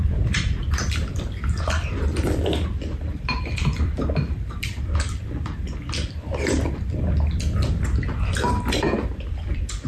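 Close eating sounds from two people: soup sipped and slurped off spoons a few times, with wet chewing and small clicks of spoons against bowls.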